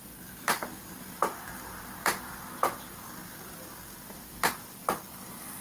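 Six sharp, separate clicks from clicking on a laptop to zoom an image, in an otherwise near-silent room. They come irregularly, roughly in pairs half a second apart, the last pair near the end.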